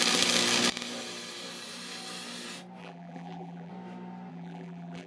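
Electric arc welder crackling and hissing on steel, stopping abruptly about half a second in. A quieter noise trails off, then a steady low hum holds until shortly before the end, followed by a few light knocks.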